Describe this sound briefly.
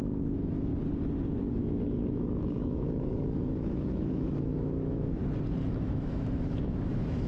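Motorcycle engine running at road speed, its pitch rising and falling several times with the throttle, over steady wind rush.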